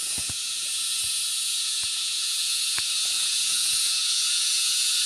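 Steady high-pitched chorus of forest insects, a continuous hiss with a few faint ticks, cutting off suddenly near the end.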